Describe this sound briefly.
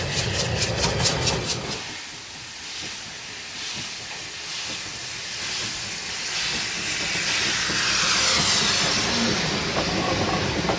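War Department Austerity 2-10-0 steam locomotive working hard.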